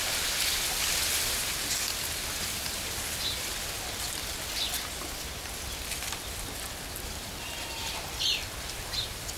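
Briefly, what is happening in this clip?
Steady rain-like hiss of falling water, with a few short bird chirps scattered through it.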